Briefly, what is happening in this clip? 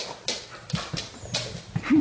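Dog whining in a series of short, high-pitched cries.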